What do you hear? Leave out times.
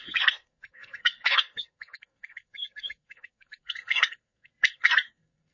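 Common quail calling: short, sharp notes repeated in quick clusters.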